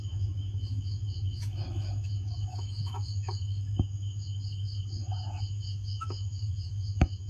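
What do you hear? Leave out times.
Steady, rapidly pulsing chirping of crickets over a low hum, with a few faint clicks.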